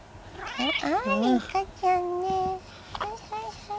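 A cat meowing: one long, wavering meow that bends up and down in pitch, starting about half a second in and lasting about a second.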